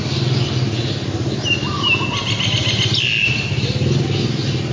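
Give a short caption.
Wild birds calling.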